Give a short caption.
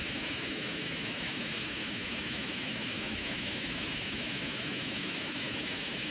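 Steady, even hiss with no distinct events.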